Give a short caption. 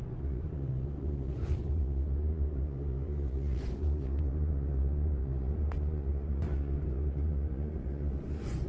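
Car driving along a road, heard from inside the cabin: steady low engine and road rumble, with a few brief soft swishes.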